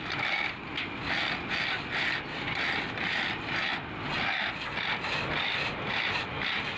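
Chain block's hand chain being pulled hand over hand to lower a transmission: a rhythmic metallic rattling and scraping, about two strokes a second.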